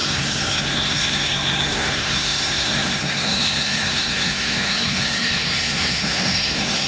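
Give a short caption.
Twin Otter's Pratt & Whitney Canada PT6A turboprop engines during start-up: a steady turbine whine.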